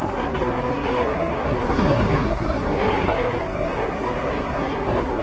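Wind buffeting the camera microphone: a loud, steady rumbling rush that swells about one and a half seconds in.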